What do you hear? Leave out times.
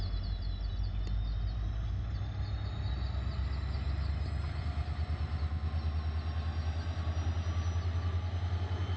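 WDP4D diesel-electric locomotive's turbocharged two-stroke EMD engine working hard as it accelerates a passenger train past, a deep engine drone with whines rising in pitch. After the locomotive passes, the engine sound eases and the coaches roll by on the rails.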